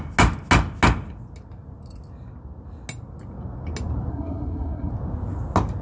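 Mallet blows on a steel socket, driving a wheel bearing's outer race down into a steering knuckle on a wooden block. Four quick sharp strikes, about three a second, then a pause with a couple of faint clicks, and two more strikes near the end.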